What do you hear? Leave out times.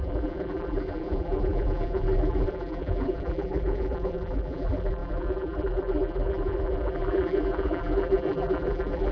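Freight cars of a long mixed freight train rolling past: a steady rumble of steel wheels on the rails.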